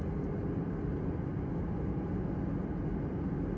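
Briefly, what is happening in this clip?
Steady cabin noise inside an Airbus A321 on descent, heard from a window seat over the wing: a continuous low rumble of engines and airflow.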